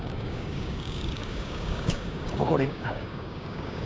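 Fixed-spool sea-fishing reel being wound in quickly after a bite, as the angler reels to find out whether a fish is hooked, over a steady background rush.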